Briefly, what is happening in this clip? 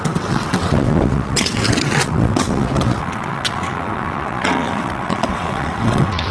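Roller skate wheels rolling on concrete, broken by many sharp clacks and knocks as the skates land and grind on ledges and a metal handrail.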